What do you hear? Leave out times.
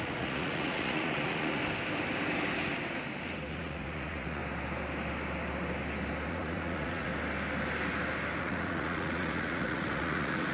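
Heavy-haulage truck's diesel engine running steadily with tyre noise, getting louder as it approaches and passes.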